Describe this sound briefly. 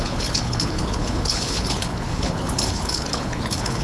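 Outdoor city background noise: a steady low rumble with many short, high clicks or chirps scattered through it.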